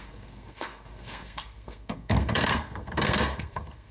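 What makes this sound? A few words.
kitchenware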